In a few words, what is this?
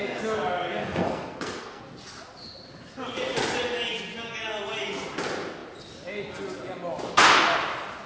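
squash ball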